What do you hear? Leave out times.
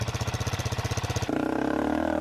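Four-stroke single-cylinder dirt bike engines chugging at low revs while crawling over rocks and logs, a fast, even thudding.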